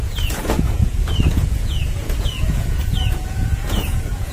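A small bird chirping, a short falling note repeated evenly a little under twice a second, over rustling and light knocks of plastic bags and bottles being handled.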